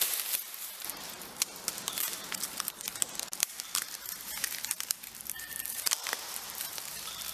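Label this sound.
crackling noise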